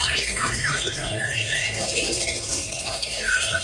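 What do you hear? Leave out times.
Many caged songbirds chirping, trilling and whistling at once, over a steady low hum.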